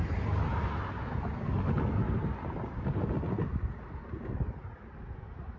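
Road traffic driving past over the crossing, a low rumbling noise that eases off toward the end, with wind buffeting the microphone.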